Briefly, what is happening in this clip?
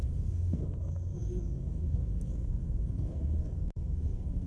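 Steady low rumble of wind buffeting the camera's microphone on an open boat deck.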